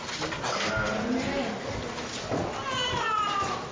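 High-pitched vocal sounds, ending in a falling, whining call near the end.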